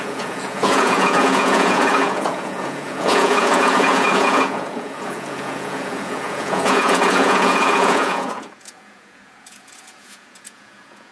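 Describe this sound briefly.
Red Dragon RP200 wood chunker, six knives per shaft, running and chopping wood into chunks.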